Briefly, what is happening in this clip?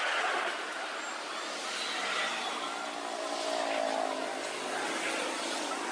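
Motor vehicle engines passing, their hum rising and fading in two long swells that cut off abruptly.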